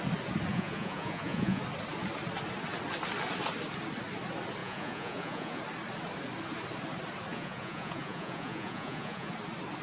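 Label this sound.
ambient noise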